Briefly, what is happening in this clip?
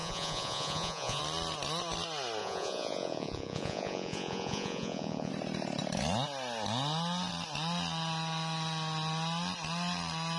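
Stihl MS440 two-stroke chainsaw cross-cutting a log.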